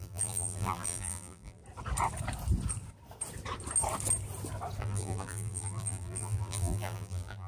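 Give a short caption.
Several dogs play-fighting, with scuffling and short dog vocal sounds scattered throughout.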